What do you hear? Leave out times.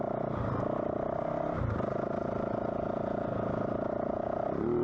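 Yamaha WR450F single-cylinder four-stroke dirt bike engine running under way on a trail, the revs shifting with the throttle.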